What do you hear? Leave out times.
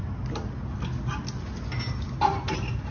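A 13 mm wrench and locking pliers working on a rear brake caliper's pin bolts as they are tightened, with irregular metallic clicks and clinks and a few sharper clanks.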